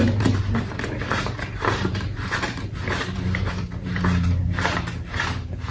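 Paper banknotes being counted by hand: a faint, steady run of soft flicks and rustles, a few per second, as bills are peeled off a stack and laid down one after another.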